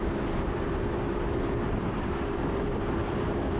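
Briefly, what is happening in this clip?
Motorboat engine running steadily underway, a loud even drone with rushing wind and water noise.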